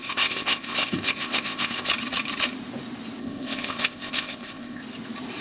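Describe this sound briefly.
Garlic cloves rubbed quickly back and forth on a metal hand grater, a fast rasping scrape.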